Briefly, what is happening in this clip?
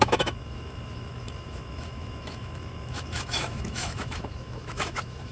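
Metal trowel scraping wet concrete along the edge of a board under a concrete pot mould, in short strokes.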